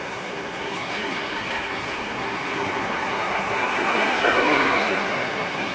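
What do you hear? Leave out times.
Great Western Railway passenger train running past along the platform, its wheels and running gear rumbling steadily with high squealing tones.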